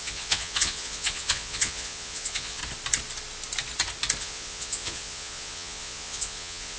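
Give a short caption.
Computer keyboard keys tapped in irregular short runs, with a faint steady hum underneath.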